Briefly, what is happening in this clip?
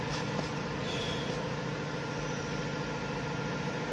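JNLINK LXM0609 CNC router running a cut: the spindle motor and machine give a steady mechanical hum with a few steady tones.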